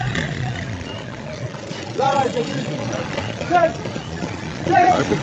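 Street market ambience: scattered voices of people nearby over the steady running of motorcycle engines.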